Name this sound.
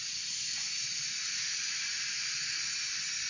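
vape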